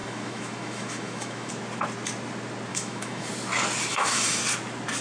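A page of a hardcover picture book being turned by hand: a short papery swish about four seconds in, after a few faint taps.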